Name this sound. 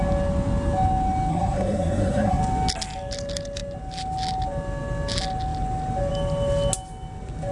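level crossing alarm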